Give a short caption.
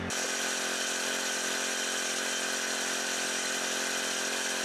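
Small gas engine of a portable capstan winch running steadily at speed while its drum hauls a log up onto the trailer by rope.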